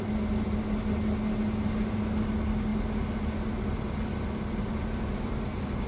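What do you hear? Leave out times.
Scania K340 coach's engine humming steadily under way, with road and tyre noise, as heard from inside the passenger cabin.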